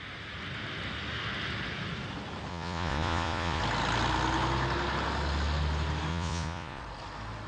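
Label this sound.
bus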